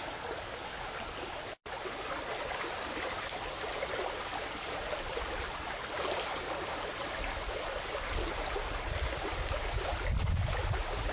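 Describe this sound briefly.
Shallow stream running over rocks, a steady rushing and trickling.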